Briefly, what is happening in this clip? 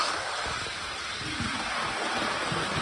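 Model railway HST train running laps of the layout.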